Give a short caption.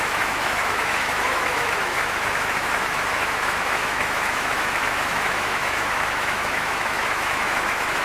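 A large concert audience applauding steadily, greeting a singer's entrance on stage.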